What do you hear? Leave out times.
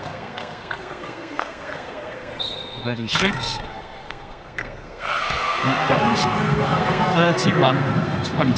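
Basketball bouncing on a hardwood arena floor during a wheelchair basketball free throw.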